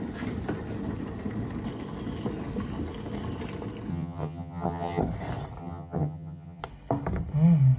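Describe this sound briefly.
Soup stirred in a pot with a wooden spoon: a steady watery churning of the liquid.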